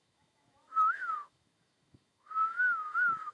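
A person whistling a short, warbling call twice, the pitch wavering up and down, after a few sharp clicks at the start.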